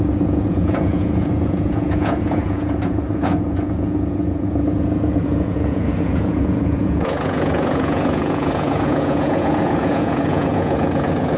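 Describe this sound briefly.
Tractor-powered wood chipper running, with the engine driving it steadily throughout.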